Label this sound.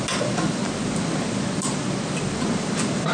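pliers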